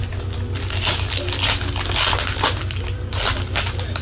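Foil trading card pack wrapper being torn open and crinkled by hand, with the cards rustling as they are pulled out: a run of irregular crackles, loudest a little past halfway.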